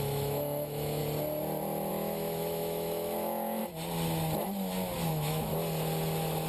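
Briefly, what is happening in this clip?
Alpine A310's 1800 cc engine heard from inside the cabin, driven hard on a track. The engine pitch climbs under acceleration and drops sharply at each gear change.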